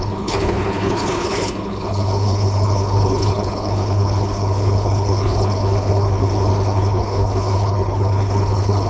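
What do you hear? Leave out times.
Benchtop pillar drill switched on and running with a steady hum while it drills holes through a metal plate, the cutting growing rougher now and then as the bit goes through.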